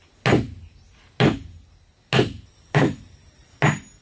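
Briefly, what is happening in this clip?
Hammer blows on a wooden stake driven into earth: a few scattered light knocks.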